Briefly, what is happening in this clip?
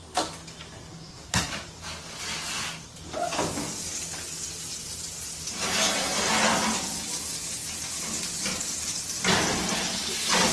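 Steak sizzling in its pan in the oven.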